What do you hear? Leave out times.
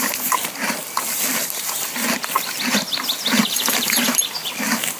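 Estonian Draft mare chewing a mouthful of grass close to the microphone.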